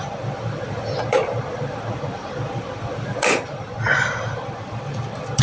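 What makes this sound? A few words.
clicks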